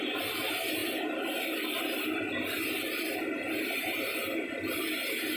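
UV flatbed printer running, a steady machine whir and hiss that pulses about once a second as its print-head carriage sweeps back and forth.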